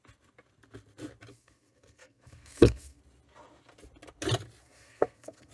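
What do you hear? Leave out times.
Clicks, light scraping and knocks of a plastic subwoofer cabinet being pried apart and its panel lifted off by hand.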